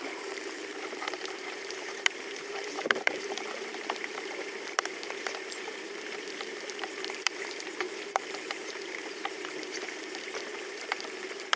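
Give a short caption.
Water sloshing and lapping against a small fishing boat's hull, with scattered light ticks, a couple of louder knocks and a steady hum underneath.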